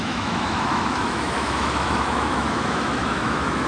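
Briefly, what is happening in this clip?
Road traffic on a city street: engines running and vehicles driving past.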